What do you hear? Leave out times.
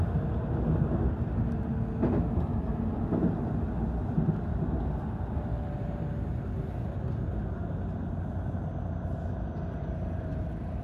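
JR Central 313 series electric multiple unit running, heard from inside the leading car: a steady rumble of wheels on rail.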